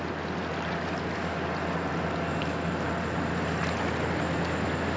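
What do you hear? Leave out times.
Steady rushing and splashing of an inland motor cargo ship's bow wave and wash as the vessel passes close by.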